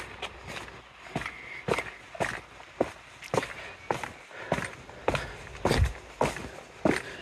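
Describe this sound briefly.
Footsteps of a walker on a stone-paved path and steps strewn with loose grit, a steady walking pace of shoe-on-stone steps.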